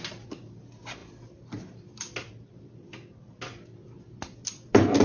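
Irregular clicks, taps and short scrapes of hands and tools doing wiring work on an electrical control panel, with one louder knock about four and a half seconds in.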